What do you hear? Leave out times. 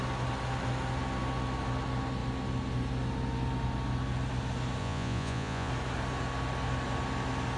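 Mobile crane's engine running steadily at a constant speed, a level drone with a few steady tones.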